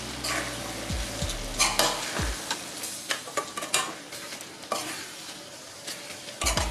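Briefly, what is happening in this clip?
A steel spoon stirring a sizzling mixture of Malabar spinach leaves, tomato and spice masala in a metal kadai, with irregular scrapes and clicks against the pan.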